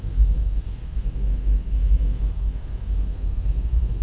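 Steady low rumble with a faint even hiss over it, with no distinct sounds.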